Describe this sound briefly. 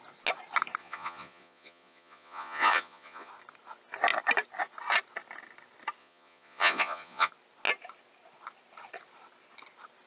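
Close handling noise of an angler's gear: irregular clicks, crackles and brief rustles of rain-jacket fabric and a baitcasting reel being handled, with a few sharper clicks among them.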